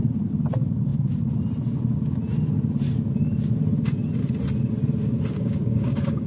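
An engine running steadily nearby, a dense low rumble with faint high ticks over it, cut off abruptly near the end.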